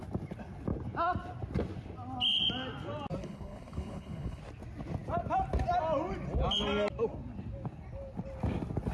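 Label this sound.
whistle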